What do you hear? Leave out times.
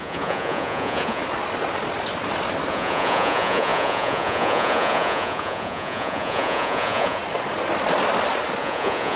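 Waves washing against the shore, a steady rush that swells and fades.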